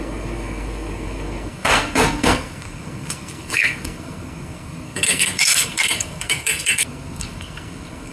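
An egg knocked three times on the rim of a ceramic bowl to crack it, then a fork beating the egg in the ceramic bowl in a quick run of clinks a few seconds later.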